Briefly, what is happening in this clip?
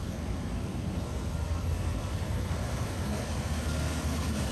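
City road traffic.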